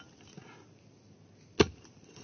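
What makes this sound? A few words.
chopping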